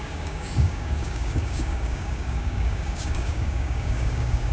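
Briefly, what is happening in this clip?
Double-decker bus running through city traffic, heard from inside the upper deck: a steady low rumble of engine and road noise, with a few short rattles and clicks from the bodywork.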